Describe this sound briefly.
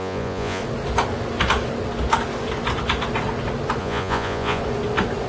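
Irregular light clicks, some single and some in quick runs, over a steady low hum.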